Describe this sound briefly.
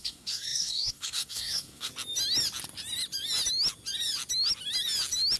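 Bird-lure (pikat) recording of a crowd of small birds chirping and calling at once.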